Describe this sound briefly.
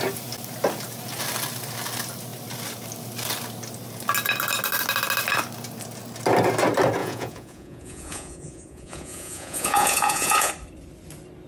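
Metal kitchenware and utensils clinking and clattering in several separate bouts, with some sizzling from freshly fried food.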